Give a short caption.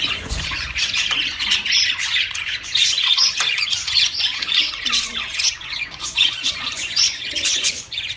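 A flock of budgerigars chirping and chattering all together without a break, a dense high twittering.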